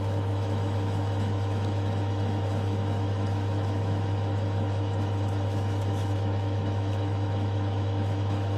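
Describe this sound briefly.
Stainless steel electric meat grinder running steadily with a constant low motor hum while beef trimmings are fed through it and ground into mince.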